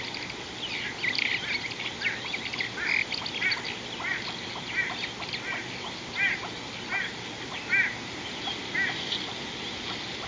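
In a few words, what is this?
bird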